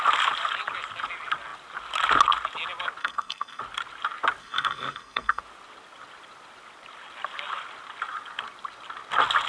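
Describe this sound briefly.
A large meagre (corvina) thrashing and splashing at the surface beside a kayak as it is brought alongside.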